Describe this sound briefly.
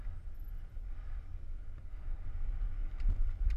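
Downhill mountain bike ridden fast down a dry dirt and gravel trail, heard through a helmet camera: wind buffeting the microphone under the rolling crunch and hiss of tyres on loose dirt, which grows stronger on the faster stretches, with occasional sharp knocks and rattles as the bike hits bumps and stones.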